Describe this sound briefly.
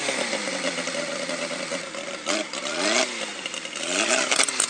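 Race car engines revving, their pitch climbing and dropping several times over a steady hiss.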